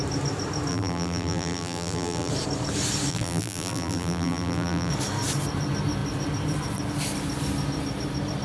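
Insect chirping: a steady run of high-pitched pulses, about seven a second, over a low steady hum. A few soft clicks and rustles from hands handling the nest come between about two and a half and seven and a half seconds in.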